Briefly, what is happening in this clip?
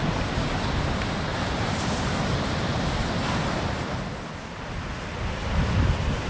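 Ocean surf breaking and washing in, a steady rushing hiss, with wind buffeting the microphone in low gusts.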